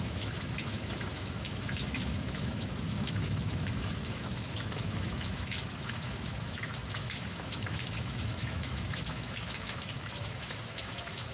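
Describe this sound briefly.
Steady heavy rain during a severe thunderstorm.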